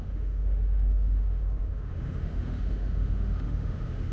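Street ambience with a low rumble of passing car traffic that swells and fades.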